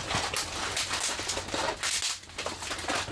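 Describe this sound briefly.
Dry twigs and thin branches being snapped and handled, a dense run of sharp cracks and brushy rustling.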